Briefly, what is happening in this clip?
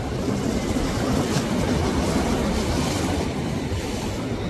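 Steady rumbling wind noise on the microphone, with surf washing against the rock jetty.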